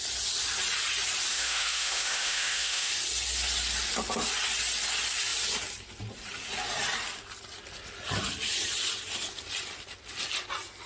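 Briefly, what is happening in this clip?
Textured cleaning wipe rubbing over a dusty table top and clock radio: a dry scrubbing hiss in several long spells, with a few short knocks.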